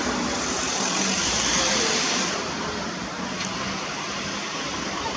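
Street traffic: a steady noise of road vehicles passing, with a faint engine hum.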